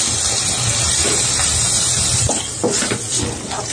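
Spinach purée sizzling in a kadai on a high flame as boiled rice is tipped in, then a wooden spatula stirring it, with a few knocks of the spatula in the second half.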